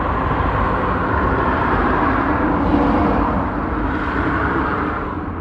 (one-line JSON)
{"title": "Ostviertel, Essen, Deutschland - essen, eiserne hand, wind chime", "date": "2014-04-16 16:50:00", "description": "Am Eingang zu einem Privathaus. Vorbeifahrender Verkehr. Der Klang eines Windspiels im milde, böigem Frühlingswind.\nAt the entrance to a private house. Passing Traffic. The sound of a windchime in the mild, breezy spring wind.\nProjekt - Stadtklang//: Hörorte - topographic field recordings and social ambiences", "latitude": "51.46", "longitude": "7.03", "altitude": "76", "timezone": "Europe/Berlin"}